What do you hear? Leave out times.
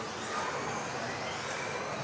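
Several electric off-road RC cars racing at once. Their motors whine, rising and falling in pitch as they speed up and slow down, over a steady hum of drivetrain and tyre noise.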